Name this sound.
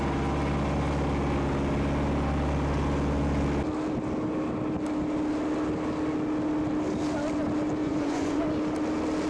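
boat engine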